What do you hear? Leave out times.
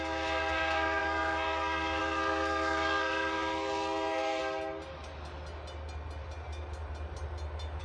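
Approaching diesel locomotive's air horn sounding for a grade crossing.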